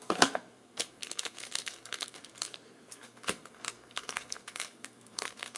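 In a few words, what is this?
foil wrapper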